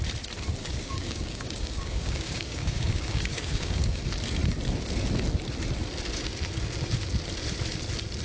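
Wind rumbling on the microphone over a steady crackling crunch of tyres rolling on a loose gravel road base.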